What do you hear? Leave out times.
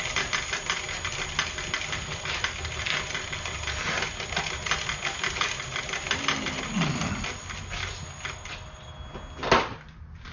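A milling machine runs with a spiral end mill cutting the metal edge of a lathe steady rest, a steady mechanical whirr with a fast, ragged clicking from the cut.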